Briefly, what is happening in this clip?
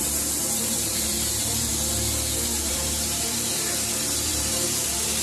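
Portable bandsaw mill cutting through a box elder burl log.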